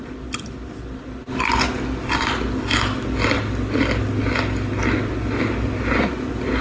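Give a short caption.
A person biting into and chewing a frozen baked-pot chunk close to the microphone.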